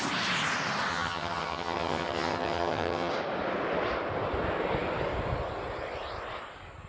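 Missile launch: a sharp bang as the motor ignites, then a loud rushing noise that holds steady for about seven seconds and fades away near the end.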